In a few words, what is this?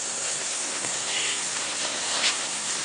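hiss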